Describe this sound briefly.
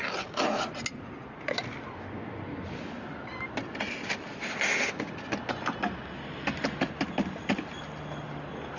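Metal tin can of wet cat food clinking, knocking and scraping against a tray as the food is tipped and shaken out, in a run of irregular sharp clicks and knocks.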